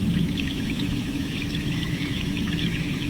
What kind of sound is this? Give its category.
Soundscapes > Nature